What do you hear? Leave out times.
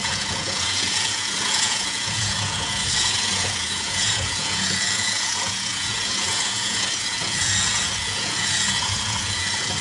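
Electric hand mixer running steadily with dough hooks, churning crumbly butter-cookie dough in a bowl: a low motor hum under a rough, scraping rattle.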